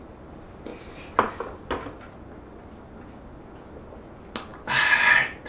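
A metal spoon and a dish clicking lightly three times while eating, then a short breathy exhale near the end.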